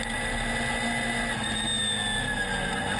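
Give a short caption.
Off-road buggy's engine running at a fairly steady speed, its pitch rising and falling a little, under a constant haze of wind and road noise picked up by a camera mounted on the car.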